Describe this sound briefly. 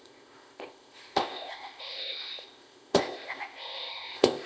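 Plastic Happy Meal toy being handled.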